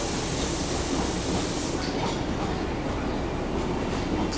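Darjeeling Himalayan Railway narrow-gauge train running past, a steady rumble with wheel clatter. A high hiss drops away about two seconds in, and a few sharp clicks come near the end.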